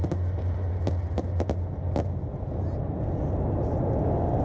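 Last scattered fireworks reports: several sharp cracks in the first two seconds over a steady low rumble, then only the rumble.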